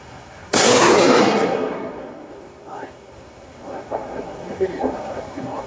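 A single rifle shot from an M4 carbine firing a 5.56 mm full metal jacket round, sharp and loud, with an echo that fades over about a second and a half. Faint voices follow.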